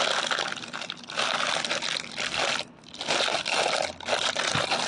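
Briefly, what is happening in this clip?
A clear plastic bag crinkling and rustling as hands handle it, in irregular bursts with short gaps.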